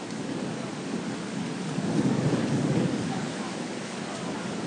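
Muddy floodwater from an overflowing torrent rushing down a street in a steady low roar, mixed with rain. It swells to its loudest about two to three seconds in.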